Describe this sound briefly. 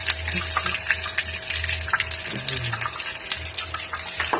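Breaded eggplant and tuna patties sizzling in hot oil in a small pan, with many small irregular crackles over a steady low hum.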